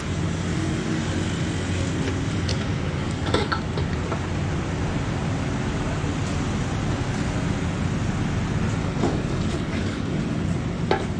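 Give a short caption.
Steady low hum of idling engines, with a few sharp metallic clicks and clinks.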